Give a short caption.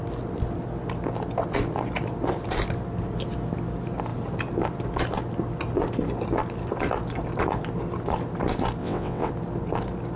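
Close-miked chewing of octopus: wet smacks and mouth clicks at irregular intervals.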